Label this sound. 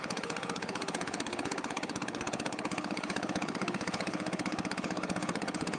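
boat engine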